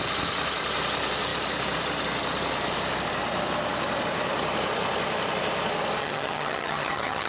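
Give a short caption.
A large tractor's diesel engine idling steadily, heard up close at the open engine bay.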